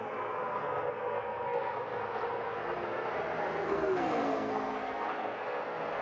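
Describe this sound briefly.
NASCAR stock-car V8s running laps: a steady engine drone with a series of pass-bys.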